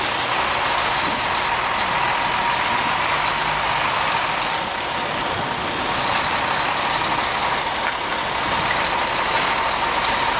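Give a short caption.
Cummins ISM 10.8-litre inline-six diesel of a Freightliner FLD120 dump truck running as the truck moves off.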